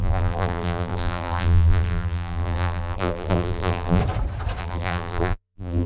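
Wind rumbling and buffeting on the microphone over open sea on a small fishing boat, with many scattered sharp knocks and splashes. The sound drops out completely for an instant a little before five and a half seconds in.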